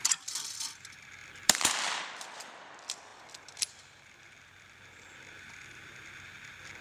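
A single shot from an H&R 12-gauge pump-action shotgun about one and a half seconds in, with a long echo fading over about a second. Smaller knocks come before it, and two sharp clicks follow a second or two later as the pump is worked.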